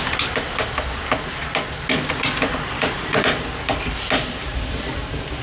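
Screwdriver backing the screws out of a Skil electric drill's plastic housing: irregular sharp clicks and ticks, the loudest from about two to four and a half seconds in, thinning out near the end.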